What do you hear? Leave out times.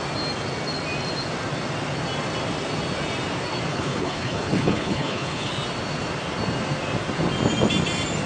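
Dense motorbike and scooter traffic: a steady din of many small engines.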